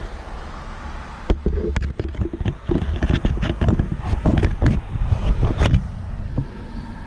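Handling noise from a pole-mounted inspection camera being pushed into a wooden nest box: a quick run of knocks, clicks and scrapes from about a second in, over a low rumble. The knocking stops shortly before the end, leaving a faint steady hum.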